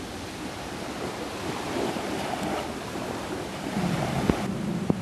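Steady rushing noise of wind-driven rain over choppy water, with two sharp clicks near the end.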